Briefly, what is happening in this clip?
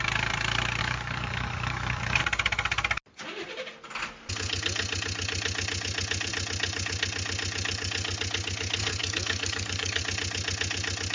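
Vehicle engine sounds running steadily, broken by abrupt cuts.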